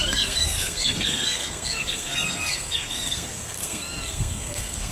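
Small birds chirping: many short chirps that rise and fall in pitch, crowded together in the first few seconds and thinning out later.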